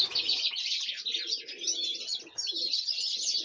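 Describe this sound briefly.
Aviary songbirds, a chaffinch among them, chirping and singing in a dense, almost unbroken high chorus.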